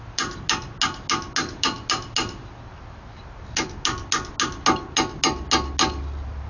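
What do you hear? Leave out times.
A steel hand tool used in place of a mallet, tapping the metal grease cap on a front wheel hub to knock it loose.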